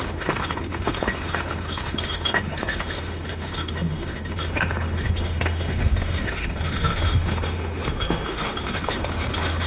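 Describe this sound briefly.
Horse walking on a stony dirt track: irregular clinks and clacks of hooves on stones, over a steady low hum.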